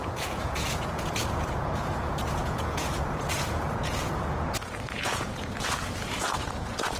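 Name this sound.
footsteps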